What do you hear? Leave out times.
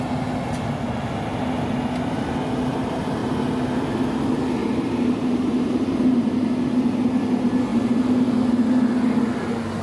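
Caterpillar 140K motor grader's diesel engine running under load as its blade pushes cold asphalt mix, growing steadily louder as the machine comes closer.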